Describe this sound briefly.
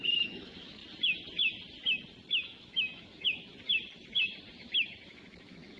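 Wild songbirds singing: phrases of quick, repeated down-slurred notes, several in a row, broken by short pauses, over a faint low background rumble.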